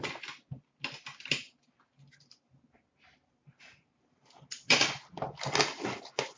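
Trading cards and a cardboard hobby box being handled on a glass counter: rustling, sliding and light clicking in two short spells, with a quiet gap of about three seconds between them.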